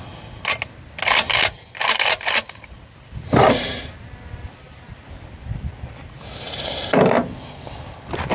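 Clicks and clacks of handling a Mossberg 500 pump-action shotgun and the camera, then a single shotgun shot near the end, the loudest sound here.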